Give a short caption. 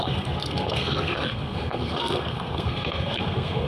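Cauliflower and potato curry cooking in a hot pot, a steady hiss with a few sharp knocks of a wooden spatula, while water is poured in from a plastic bottle.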